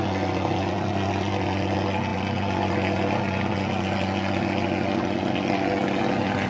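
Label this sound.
thermal fogger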